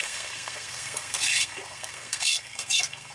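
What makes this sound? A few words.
stirring pot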